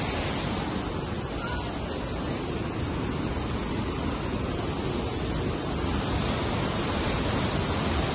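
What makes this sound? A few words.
river rapids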